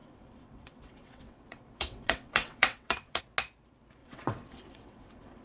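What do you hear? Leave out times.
Hand hammer striking parts of an old computer monitor being stripped for scrap.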